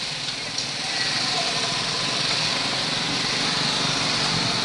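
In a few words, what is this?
vehicle engine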